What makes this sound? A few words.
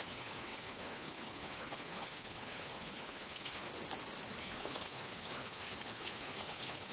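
insects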